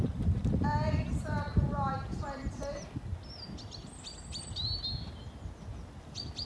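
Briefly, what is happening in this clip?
Hoofbeats of a grey horse working on a soft rubber-chip arena surface.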